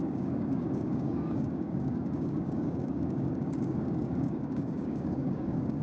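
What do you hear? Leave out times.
Steady in-flight cabin noise of a Boeing 737-800 heard from a window seat: the low drone of its CFM56-7B turbofan engines mixed with the rush of air along the fuselage, unchanging throughout.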